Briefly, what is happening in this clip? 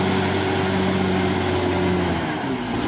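Caterpillar D6R XL bulldozer's diesel engine running steadily under load as the dozer pushes soil with its blade.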